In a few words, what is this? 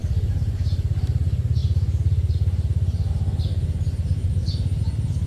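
kitten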